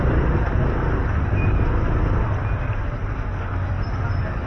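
Outdoor street ambience: a steady low rumble of motor traffic, easing slightly toward the end.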